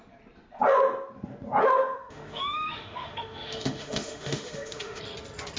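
A bulldog barks twice, loudly, about a second apart. After that comes a quieter stretch with a steady hum and many small clicks.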